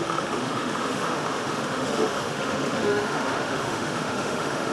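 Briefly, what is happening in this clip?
Toyota LandCruiser VDJ79's 4.5-litre V8 turbo-diesel running at low revs as the truck crawls through a washout, growing steadily louder as it comes closer.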